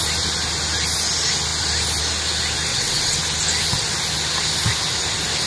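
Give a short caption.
Cicadas in the summer woods keeping up a steady high-pitched drone.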